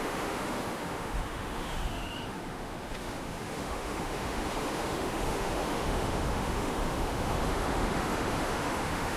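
Ocean surf breaking and washing up a sandy beach, a steady rushing wash that swells louder in the second half, with wind rumbling on the microphone.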